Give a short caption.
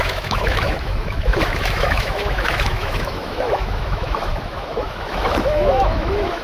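Wind rumbling on the microphone over shallow lake water lapping.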